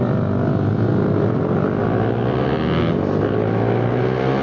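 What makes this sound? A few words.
motorcycle engine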